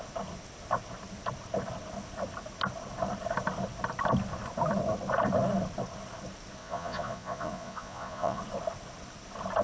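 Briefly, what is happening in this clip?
Sea water slapping and knocking irregularly against the plastic hull of a fishing kayak.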